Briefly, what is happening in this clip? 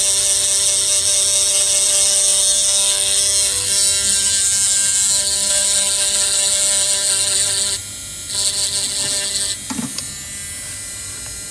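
Steady electric hum and whir of a small motor or fan, with a high hiss that cuts out and comes back several times, and a few short clicks.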